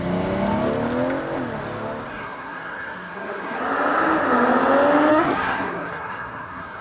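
BMW M340i's turbocharged 3.0-litre B58 straight-six, breathing through a Milltek downpipe and full exhaust system, accelerating hard: the revs climb for about two seconds, drop back, then climb again to their loudest about four and a half to five and a half seconds in before easing off.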